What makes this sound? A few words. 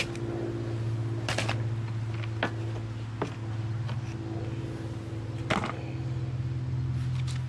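cordless drill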